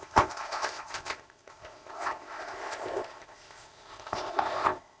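Cardboard box packaging being handled: a knock about half a second in and a few light taps, then scraping and rustling as the inner cardboard tray is lifted out of the box.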